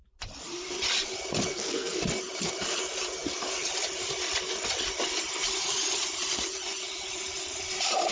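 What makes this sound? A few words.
vacuum cleaner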